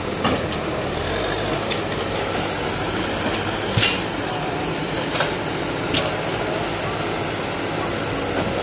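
Escorts backhoe loader's diesel engine running as the machine moves, with a few sharp knocks, the loudest about three and a half seconds in.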